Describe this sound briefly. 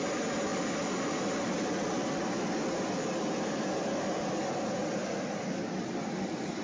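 The MTT Y2K Turbine Superbike's Rolls-Royce gas-turbine engine spooling up and running.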